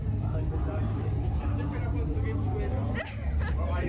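Heavy low rumble under indistinct background chatter. The sound changes abruptly at the start and again about three seconds in.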